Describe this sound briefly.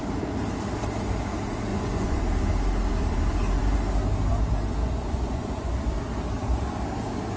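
Steady low rumble of a car driving slowly, engine and road noise heard from inside the cabin.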